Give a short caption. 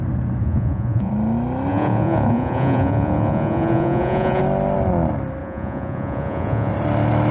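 Audi RS Q8 Performance's 4.0-litre twin-turbo V8 revving and accelerating.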